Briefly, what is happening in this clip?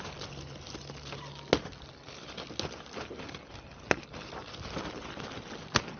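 Air filter and plastic airbox parts being handled and fitted: continuous rustling and scraping.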